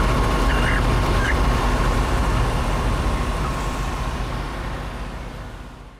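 A few short calls from broiler chickens in live-haul transport crates over a steady low vehicle rumble with a faint steady whine. Everything fades out over the last few seconds.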